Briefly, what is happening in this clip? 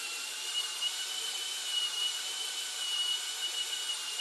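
Cordless drill spinning a Lisle 15000 cylinder hone inside the bore of a 12 hp Briggs & Stratton engine, honing the cylinder oversize.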